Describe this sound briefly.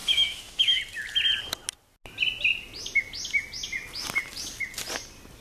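Garden songbirds singing and calling, with series of short repeated chirping notes throughout.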